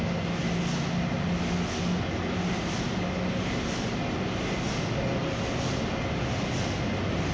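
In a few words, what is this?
diesel engine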